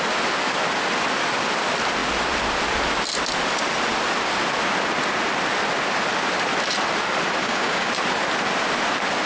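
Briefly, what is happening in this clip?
Steady rushing of a mountain valley stream flowing over rocks, with scattered light clicks and clinks of tent poles and camping gear being handled.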